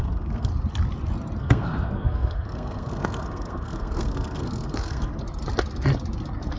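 BMX bike rolling over asphalt with a low rumble, the rear hub's freewheel ticking as it coasts, and a few sharp clicks scattered through.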